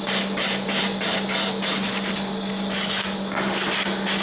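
Hand nail file rasping over the built-up tip of an artificial nail in quick back-and-forth strokes, several a second, filing down a small bump while shaping a square nail; the strokes thin out in the second half. A steady low hum runs underneath.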